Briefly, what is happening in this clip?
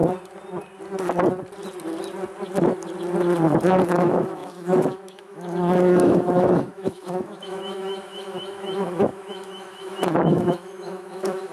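Yellow jackets buzzing in flight around the entrance of their ground nest.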